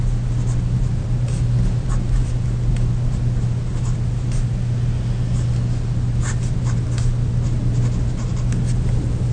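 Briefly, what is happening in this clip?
Pencil writing on paper: faint, intermittent scratching strokes and small taps as equations are written out, over a steady low electrical hum.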